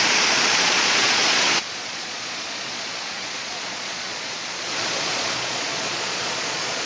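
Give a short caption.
Rushing water of the Kuang Si Falls cascades pouring over rock into pools: a steady, unbroken wash of falling water that changes level abruptly several times, louder in some stretches and softer in others.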